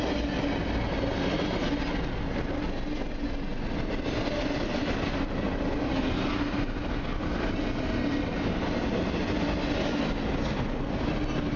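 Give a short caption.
Double-stack intermodal freight train's well cars rolling steadily past, a continuous rumble of steel wheels on the rails.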